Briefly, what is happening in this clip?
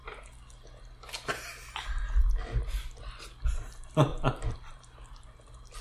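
Close-up eating sounds: noodles being slurped and food chewed, with scattered small wet smacks and clicks.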